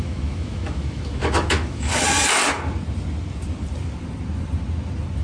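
Cordless drill-driver run in one short burst of under a second, about one and a half seconds in, working a screw on the dryer's top panel, with a few short clicks just before it. A steady low hum runs underneath.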